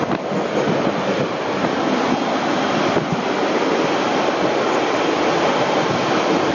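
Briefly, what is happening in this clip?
TranzAlpine passenger train running along the track: a steady rumble of wheels on rails, with a few knocks from rail joints.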